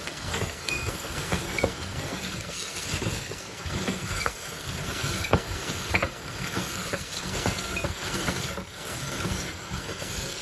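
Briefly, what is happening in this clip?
Manual meat grinder crushing dry chocolate cereal balls and cornflakes: a steady, dense crunching and crackling with sharper cracks here and there.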